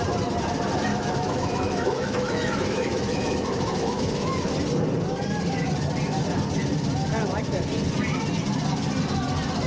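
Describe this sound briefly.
Simulated Space Shuttle launch in a motion-simulator ride: a steady, loud, deep rumble of main engines and solid rocket boosters played into the cabin, with indistinct voices under it.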